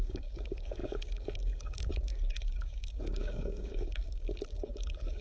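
Underwater ambience: a steady low water rumble with gurgling and many scattered small crackling clicks.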